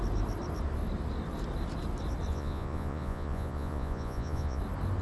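Steady low outdoor rumble with a background haze. Short runs of about five quick high chirps repeat every second or two.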